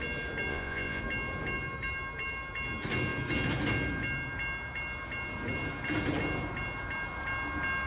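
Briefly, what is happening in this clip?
Freight train of lumber cars rolling by: a continuous rumble with scattered clanks, and a steady high-pitched whine of several tones held throughout.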